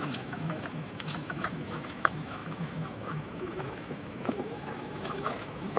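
Outdoor ambience: a steady high-pitched insect drone with scattered faint clicks and rustles, and a short downward bird chirp at the very end.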